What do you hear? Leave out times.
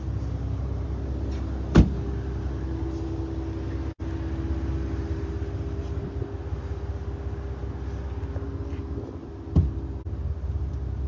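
Steady low hum of a vehicle running at idle, heard from inside the cab.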